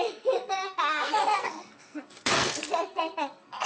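A baking tray of set peppermint bark dropped once, about two and a half seconds in, with a sharp crash as the candy slab breaks into pieces. A young child laughs and squeals around it.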